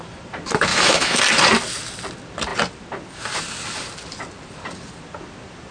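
Plastic bag of sugar rustling as a metal spoon scoops into it, loudest about half a second in, followed by a softer hiss of sugar poured off the spoon into a pot and a few light clinks.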